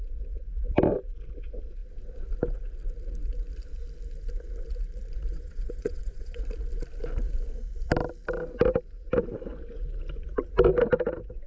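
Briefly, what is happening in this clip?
Muffled underwater sound picked up by a camera: a steady low rumble with irregular muffled bursts and sharp clicks.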